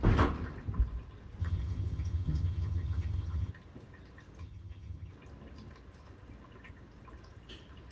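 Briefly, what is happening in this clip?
Light rain falling, with faint scattered drips and patters.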